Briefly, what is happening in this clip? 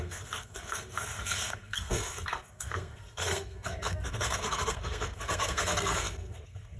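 Wooden rolling pin rolling out a sheet of semolina-dusted batbout dough on a granite counter: a rough, repeated swishing.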